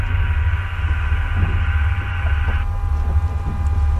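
Steady low rumble with a hum of several steady tones over it, the hum cutting off about three seconds in: the cabin sound of a small submersible at the surface, its fans and electrics running.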